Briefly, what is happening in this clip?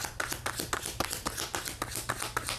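Tarot cards being shuffled by hand.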